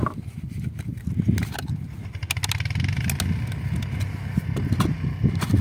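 Light plastic clicks and handling noise from fiber splice cassettes being fitted in an open splice enclosure, a few sharp clicks about halfway through and again near the end, over a steady low rumble.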